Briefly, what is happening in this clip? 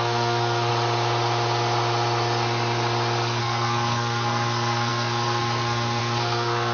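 SeaRey amphibian's pusher engine droning steadily in flight, heard inside the open cockpit.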